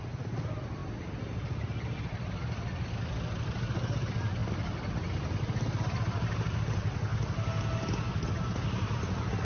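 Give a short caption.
Busy street traffic: a steady low rumble of nearby vehicle engines, with indistinct voices of people around.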